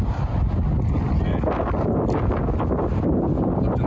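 Strong gusty wind buffeting the camera microphone, a loud, steady low rumble.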